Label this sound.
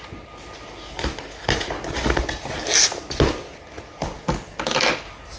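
rustling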